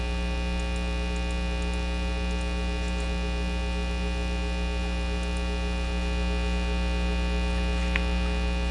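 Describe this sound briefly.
Steady low electrical hum, mains hum with a stack of higher overtones, and a few faint clicks.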